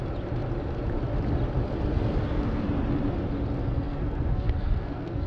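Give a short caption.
Riding a bicycle along a city street.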